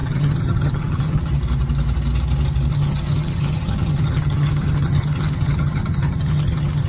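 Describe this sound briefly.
Hot-rodded 1927 Ford Model T coupe's V8, topped with twin four-barrel carburettors and breathing through open header pipes, idling steadily.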